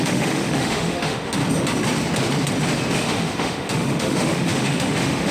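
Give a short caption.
Steel wheels of a passing Indian Railways passenger train's coaches clattering loudly over a crossover's points and crossings.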